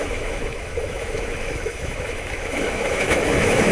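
Small waves washing and breaking over shoreline rocks, swelling louder near the end.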